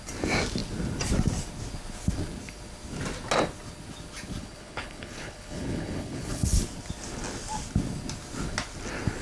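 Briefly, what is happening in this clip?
Boom stand's tubes and joints being handled and assembled on a table: irregular knocks, clicks and rattles.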